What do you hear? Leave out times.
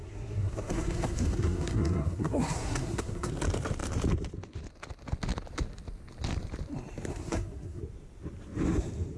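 Wind buffeting the microphone while someone walks, with footsteps crunching through grass and dry leaf litter.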